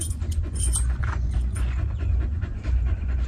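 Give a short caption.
Siberian husky panting.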